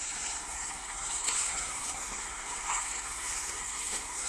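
Farm tractor engine idling steadily with an even low pulsing beat.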